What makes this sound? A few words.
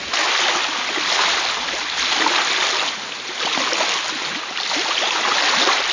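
waves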